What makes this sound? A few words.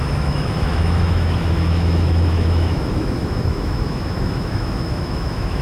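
motor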